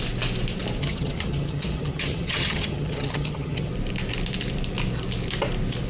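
Foil wrapper of a Pokémon card booster pack crinkling and tearing as it is opened by hand, in short irregular crackles over a faint steady low hum.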